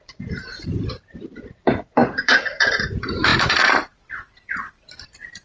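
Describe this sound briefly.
Light clinks and rustles of hands peeling onion and pressing it with tomato and green chilli in a small steel bowl, mashing them by hand for chutney.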